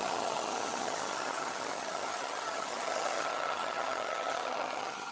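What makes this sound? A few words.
milling machine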